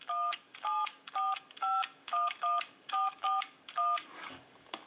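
Touch-tone keypad of a Western Electric Trimline telephone dialing a number: about ten short two-tone beeps, roughly two a second, one per key press, followed near the end by a sharp click on the line.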